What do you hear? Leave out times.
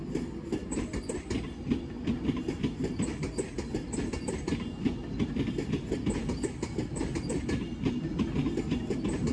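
Avanti West Coast express train moving out past the platform, its wheels clicking steadily over rail joints and pointwork under a continuous low rumble.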